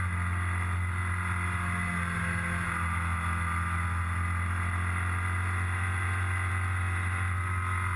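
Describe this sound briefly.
Motorcycle engine running under load, heard from the riding bike, its note rising and falling with the throttle through the bends, with steady wind rush.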